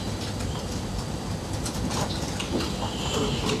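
Laptop keyboard typing: a handful of scattered keystroke clicks in the second half, over a steady hiss of room noise.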